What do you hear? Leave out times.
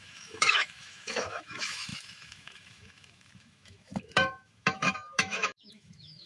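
Water poured into a hot kadai of fried chicken and cauliflower hisses and sizzles loudly.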